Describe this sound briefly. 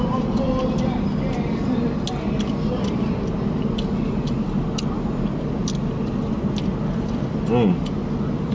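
Crispy fried chicken being eaten: scattered sharp crunches and mouth clicks over a steady low hum of the car and street traffic.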